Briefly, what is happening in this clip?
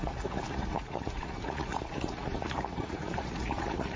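Steady crackling and bubbling of food cooking in a small pan, dense with fine pops, starting after a brief silence.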